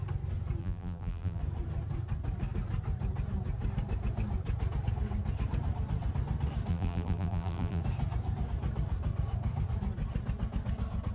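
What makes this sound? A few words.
diesel engine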